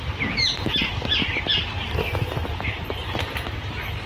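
A small bird chirping: a quick run of short, bending chirps in the first two seconds, then scattered fainter calls, over steady outdoor background noise with a few light knocks.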